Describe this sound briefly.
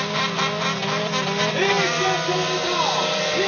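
Several four-cylinder stock car engines revving together as the pack pulls away from a standing start and races on a dirt oval. Their pitches overlap and rise and fall as the drivers accelerate, shift and lift.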